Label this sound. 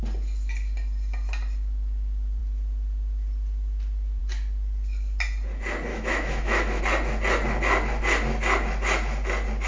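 hand saw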